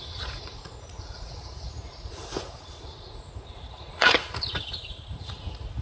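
One sharp knock of wood on wood about three and a half seconds in, a log being handled on a log chopping block, with a few fainter knocks and rustles in dry leaf litter around it.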